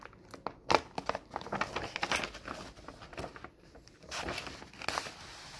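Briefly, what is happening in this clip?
A paper ream wrapper being crinkled and torn open by hand in a run of short rustles and rips.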